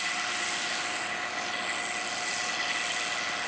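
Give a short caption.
Massey Ferguson 32 combine harvester working in winter barley.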